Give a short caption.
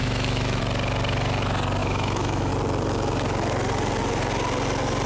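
Riding lawn tractor's newly swapped-in engine running steadily under way.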